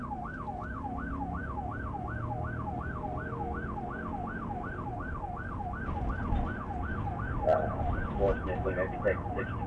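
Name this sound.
police siren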